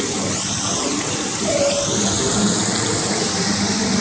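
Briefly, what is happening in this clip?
Hot oil sizzling steadily around semolina pitha cakes frying in a pan.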